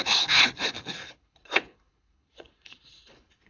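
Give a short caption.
Japanese backed pull saw cutting into a wooden muntin held in a jig.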